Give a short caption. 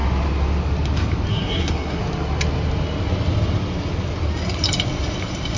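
Hot oil in an aluminium pot on a gas stove, over a steady low burner rumble. It hisses and ticks.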